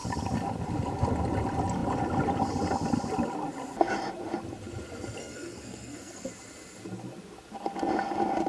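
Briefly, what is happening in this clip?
Scuba regulator breathing underwater: a hissing inhale.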